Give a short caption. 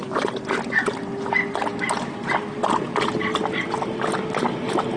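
Springer spaniel lapping water from a plastic tub.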